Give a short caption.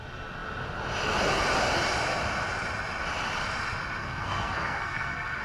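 Traffic passing on a wet interstate, tyres hissing through the water on the pavement.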